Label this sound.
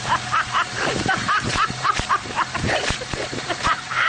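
dog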